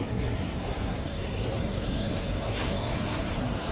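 Steady mechanical background noise, with one faint knock about three seconds in.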